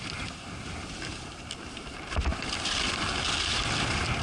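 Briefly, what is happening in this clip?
Skis turning on packed snow.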